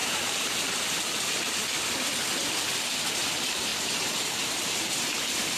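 Steady hiss of falling water splashing, from a thin waterfall trickling down a rock face onto rocks and leaves.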